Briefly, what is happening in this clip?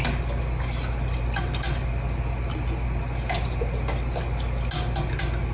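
Slotted spoon scraping and clinking in a stainless steel pot while chunks of chicken and pineapple with dripping broth are dropped through a plastic canning funnel into a glass jar.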